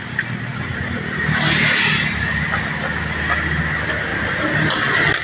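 Road vehicle engine running close by, with a brief rush of noise about one and a half seconds in and a couple of sharp clicks near the end.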